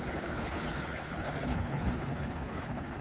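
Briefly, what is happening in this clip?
Volvo ECR88D compact crawler excavator's diesel engine running steadily as the machine travels and turns on its tracks, with clattering from the running gear and a few sharp clicks.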